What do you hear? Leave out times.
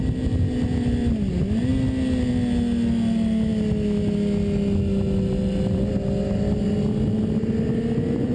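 BMW S 1000 RR's inline-four engine running at speed on track, its pitch climbing as the bike accelerates and sinking as it slows.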